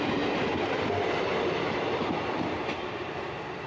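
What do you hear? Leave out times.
Passenger coaches of an express train passing at speed, wheels rumbling and clicking over the rail joints.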